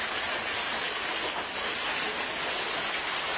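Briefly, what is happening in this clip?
Hail and heavy rain pouring down onto flooded pavement, a dense, steady noise of countless splashing impacts with no let-up.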